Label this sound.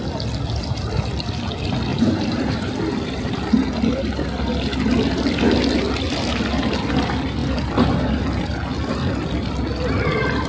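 running water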